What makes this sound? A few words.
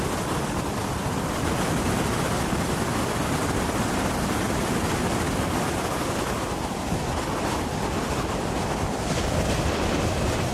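wind noise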